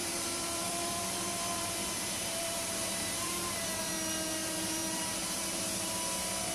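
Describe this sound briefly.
High-speed router spindle on a robot arm trimming a moulded plastic part: steady, loud running with a whine whose pitch dips and shifts as the cutter loads in the plastic.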